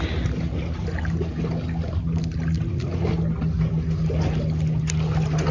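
Steady low motor drone, with faint water trickling over the rocks and one sharp click about four and a half seconds in.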